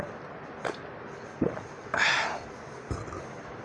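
Close-up mouth sounds of drinking pakhala, fermented rice water, from a steel pot: wet lip smacks and gulps, with a short hissy slurp about two seconds in. A low knock follows about three seconds in as the steel pot meets the table.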